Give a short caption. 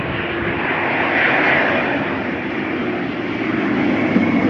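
Japan Airlines Boeing 787-8's GEnx turbofan engines at takeoff power on the takeoff roll, a deep jet rush with a steady high fan whine.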